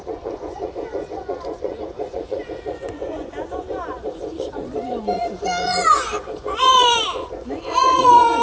Wonderful Model Trains in an Urban Garden
This front garden model train setup is stunning complete with station, different types of DB locomotives plus all the accompanying sounds. It attracts a small, but admiring, crowd of adults and children alike.
13 November 2011, ~16:00